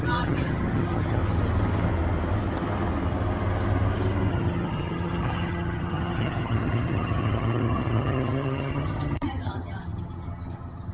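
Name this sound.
helicopter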